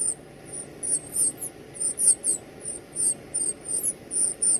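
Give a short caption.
Northern cardinal nestlings begging for food.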